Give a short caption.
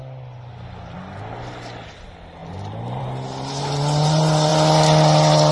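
Rally car engines racing on a gravel track, revving up and down through gear changes with a rushing of tyres on gravel.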